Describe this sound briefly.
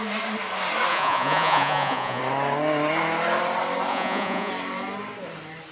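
Renault Clio Cup race car's four-cylinder engine under hard use through a slalom corner.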